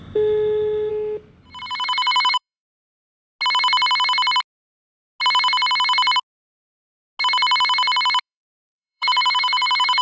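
A telephone ringing. A single plain tone of about a second, then five regular rings of about a second each with short gaps between them, in a warbling old-style telephone ring.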